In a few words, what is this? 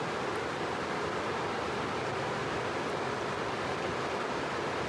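rapids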